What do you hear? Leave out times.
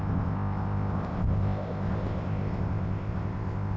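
Steady low rumble of a moving vehicle.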